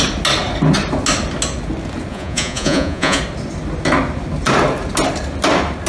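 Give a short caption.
Murray lawn tractor's starter circuit clicking again and again as the key is turned.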